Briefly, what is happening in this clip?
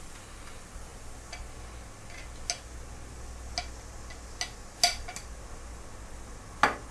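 A metal spoon clinks repeatedly against a bowl as balls are turned in batter, over a steady sizzle of oil deep-frying in a pan.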